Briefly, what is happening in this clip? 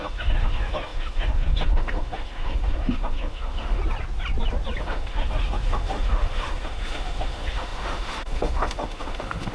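A flock of chickens clucking and calling, many birds at once, the short calls overlapping without pause.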